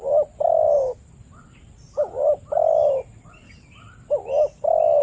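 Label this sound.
dove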